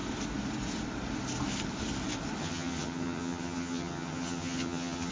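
Steady low background hum with faint, irregular light clicks and rustles of a crochet hook working cotton yarn.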